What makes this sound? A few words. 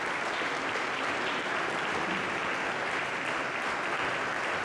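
applause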